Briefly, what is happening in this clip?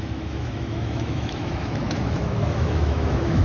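City street traffic.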